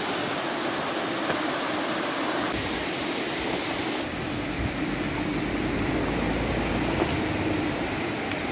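Steady rushing of a waterfall and stream, with a few light clicks.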